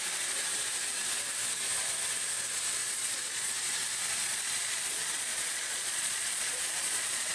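Steady, loud hiss with a faint low hum beneath: the running noise of a Mori Seiki NT3200 DCG multi-tasking CNC turning-milling center.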